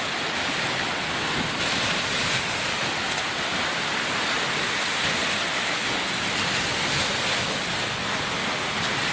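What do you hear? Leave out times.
Ocean surf washing up onto a sandy beach.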